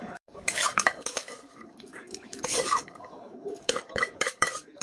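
Steel spoon scraping and clinking against a stainless-steel plate as a chopped snack mix is stirred and scooped up, a series of sharp irregular clinks with a brief metallic ring.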